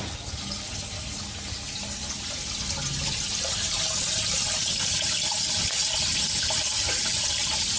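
Water in an aquarium trickling and splashing steadily, as from a filter outflow, growing louder from about halfway through.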